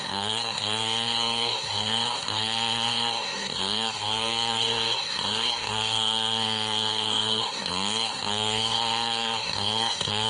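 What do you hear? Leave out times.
Stihl MS 070 two-stroke chainsaw at full throttle, ripping lengthwise along a squared gmelina timber.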